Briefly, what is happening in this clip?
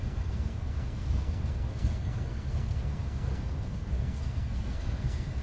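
Freight train boxcars rolling past at close range: a steady low rumble of steel wheels on the rails, with a few light clicks from the cars.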